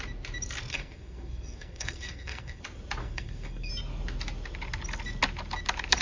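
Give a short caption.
Irregular clicks of typing on a computer keyboard, some keystrokes sharper than others, over a low steady hum.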